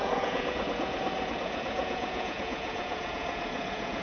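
Mosquito Air ultralight helicopter's engine and main rotor running steadily, the engine note sagging slightly lower and quieter as it goes.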